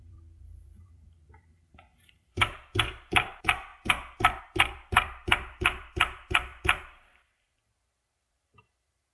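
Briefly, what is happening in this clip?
Hammer tapping a steel socket used as a drift, setting pins into the cast iron frame of an antique tobacco cutter.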